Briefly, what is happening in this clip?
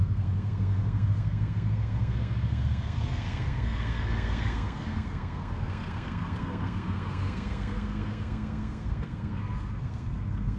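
Street ambience: traffic passing on a nearby road under a steady low rumble, with faint indistinct voices now and then.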